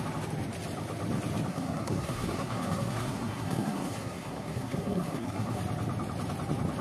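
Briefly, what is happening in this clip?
Small outrigger fishing boat's engine idling steadily, with an even fast pulse.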